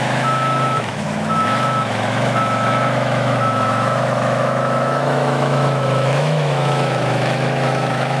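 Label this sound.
reversing alarm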